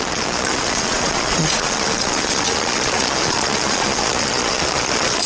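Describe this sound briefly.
Shallow mountain creek running over rocks: a steady rush of flowing water, with a couple of faint short clicks.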